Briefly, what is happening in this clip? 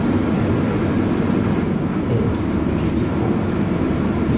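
Steady low rumbling background noise with no distinct events, as from a room's ventilation or the recording's own noise, with faint indistinct voices under it.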